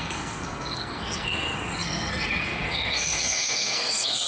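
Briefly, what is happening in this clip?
Small birds chirping and singing: short high calls and trills coming one after another, often overlapping.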